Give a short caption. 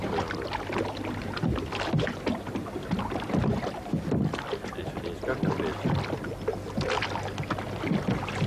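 Small wooden rowboat being rowed: irregular wooden knocks of the oars in their oarlocks and against the hull, with splashes of the oar blades, over a low steady hum.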